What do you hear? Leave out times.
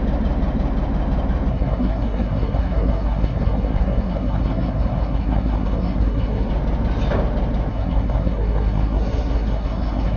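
Diesel switcher locomotive's engine running steadily close by as it moves slowly with its cars.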